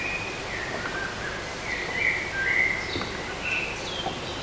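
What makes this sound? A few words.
songbird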